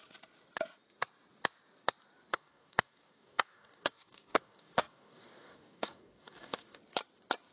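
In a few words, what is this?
saw and hatchet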